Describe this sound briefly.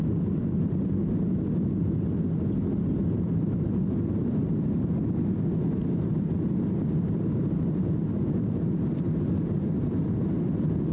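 Boeing 737-800 cabin noise heard from a seat over the wing: a steady, loud low rumble of the CFM56 jet engines and airflow during the climb after takeoff.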